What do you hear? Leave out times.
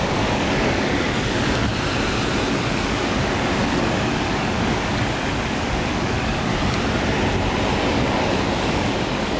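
Steady, unbroken rush of the Lower Düden Waterfall pouring off a sea cliff into the Mediterranean, with surf at its foot.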